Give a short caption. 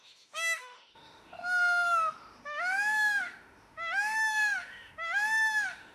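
Indian peacock (male Indian peafowl) calling over and over.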